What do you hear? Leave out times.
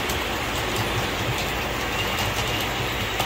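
Model train running on the layout: a steady low hum with light, irregular clicking of the wheels on the track.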